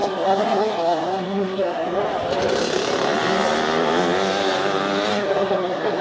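Two-stroke 125cc motocross bike engines revving, their pitch rising and falling again and again as the riders accelerate and shift through the gears, with more than one bike heard at once.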